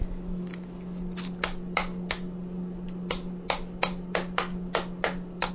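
Sharp plastic clicks and taps from fingers tapping a Star Wars Force Link toy wristband worn on the wrist, irregular and about three a second after a louder knock at the start.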